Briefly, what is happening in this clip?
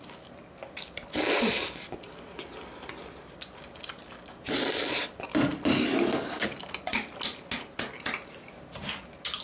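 Close-miked chewing and biting: a person eating a crispy battered corn dog and tteokbokki.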